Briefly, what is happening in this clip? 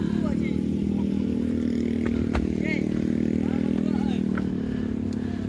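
Engine of a wooden passenger boat (perahu) running steadily under way, a dense, even low hum.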